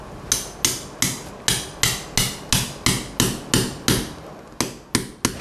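Surgical mallet tapping on an impactor in a steady run of about a dozen sharp blows, roughly three a second, then a brief pause and three more. The blows drive a knee prosthesis component home into the bone.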